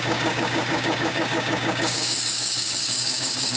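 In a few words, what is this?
metal lathe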